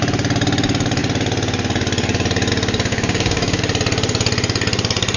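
Motorboat engine running steadily as the boat passes on the river, with a fast even firing beat, growing a little louder near the end.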